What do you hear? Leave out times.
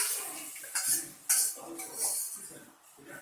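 A metal spoon scraping and clinking against steel cookware as noodles are scooped out of a saucepan into a larger pot and stirred. It makes a run of irregular clatters and knocks.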